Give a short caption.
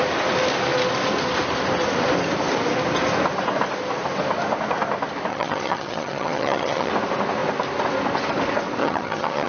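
Caterpillar 390F tracked excavator travelling over rubble: its Cat C18 diesel engine runs steadily while the steel tracks clank and squeal.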